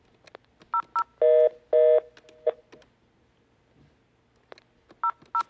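Desk telephone keypad beeps: two short two-note beeps about half a second in, followed by two short buzzing line tones, then two more beeps near the end, as a call line is picked up.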